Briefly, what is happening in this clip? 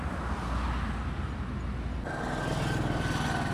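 A motor vehicle running on a road, with a low rumble and rising wind and road hiss.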